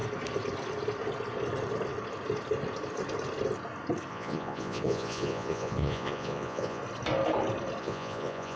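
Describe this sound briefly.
Water running from a tap into a container, filling it, the pitch of the filling rising as it goes.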